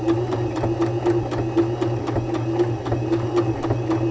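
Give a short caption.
Electric sewing machine stitching a stretch stitch through stretchy lycra fabric.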